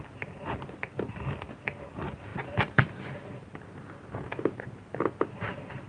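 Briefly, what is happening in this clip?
Lino cutting gouge carving into a lino block.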